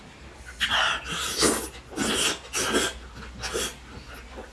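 Five loud, wet slurps in quick succession as spicy raw oysters in chili sauce are sucked off a skewer.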